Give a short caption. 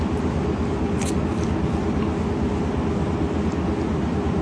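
Steady low hum of room background noise.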